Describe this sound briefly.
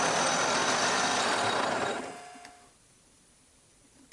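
Metal lathe running while turning down a steel shaft.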